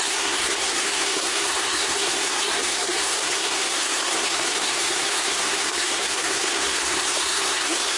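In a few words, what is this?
stream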